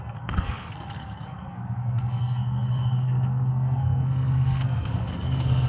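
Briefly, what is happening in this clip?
An RC rock crawler's electric motor and geared drivetrain humming at low pitch as it creeps over rock. Its tyres and chassis scrape and click against the stone.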